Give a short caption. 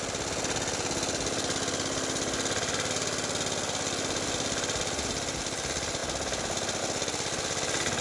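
The small petrol engine of a 1976 Rover Prince 19 rotary lawn mower runs steadily after a cold start from long storage.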